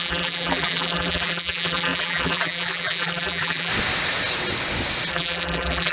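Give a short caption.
A steady, even hiss of outdoor noise.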